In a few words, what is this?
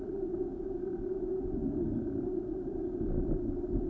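road noise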